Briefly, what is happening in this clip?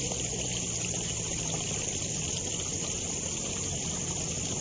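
Steady trickle of water running in a small ditch, under a constant high-pitched insect buzz.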